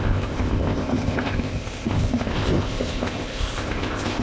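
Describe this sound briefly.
Mountain bike riding a rough trail: steady wind rush on the camera microphone, with frequent knocks and rattles from the bike jolting over the ground.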